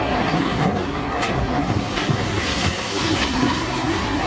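A full-size wheel loader working: its diesel engine and hydraulics run with a dense, steady noise and a faint steady whine, while rubble spills from the raised bucket.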